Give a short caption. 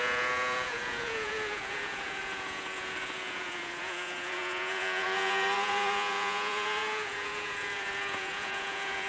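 Kawasaki ZXR400 race bike's inline four-cylinder engine at high revs, heard from onboard: the pitch climbs under acceleration and drops sharply when the throttle is shut, several times, over a steady rush of wind.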